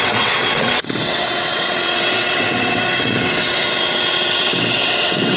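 Electric hand mixer running at a steady whine, its beaters whipping cream. The sound breaks off for a moment about half a second in, runs on, and stops suddenly near the end.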